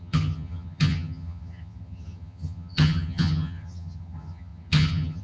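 Basketball bouncing on a hardwood gym floor, five separate bounces at uneven intervals, each a sharp smack with a short echo in the hall.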